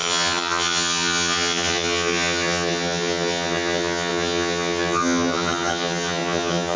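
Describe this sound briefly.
Pickup truck engine held at high, steady revs while the rear tires spin doing donuts.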